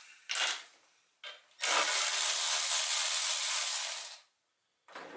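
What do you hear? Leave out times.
Cordless electric ratchet motor whirring in bursts as it spins a bolt.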